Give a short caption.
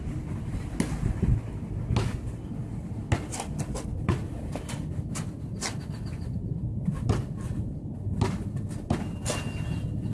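A basketball bouncing on a hard outdoor court.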